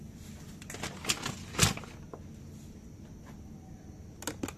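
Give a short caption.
Scattered light clicks and taps of handling at irregular spacing.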